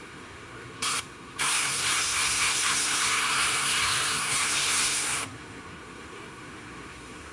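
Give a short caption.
Airbrush spraying paint in three hissing bursts.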